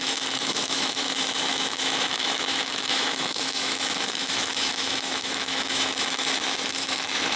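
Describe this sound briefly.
Stick-welding arc from a 1/8-inch 7018 low-hydrogen electrode burning on a flat steel plate: a steady, continuous crackle and sizzle with a low hum beneath.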